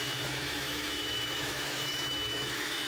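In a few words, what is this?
hand mixer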